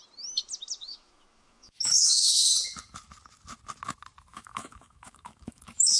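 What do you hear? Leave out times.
A run of different animal calls one after another.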